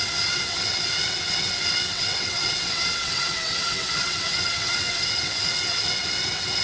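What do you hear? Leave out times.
Bicycle rollers spinning under a road bike's tyres while the rider pedals: a steady whirring whine with several pitched tones that dips slightly in pitch now and then as the pedalling speed changes.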